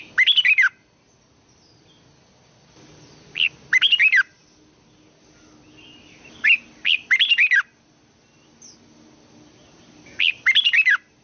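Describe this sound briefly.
Red-whiskered bulbul singing.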